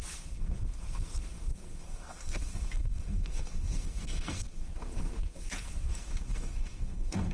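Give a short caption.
Wind buffeting the microphone as a heavy, fluctuating rumble, with scattered knocks and clatter of handling aboard a small boat.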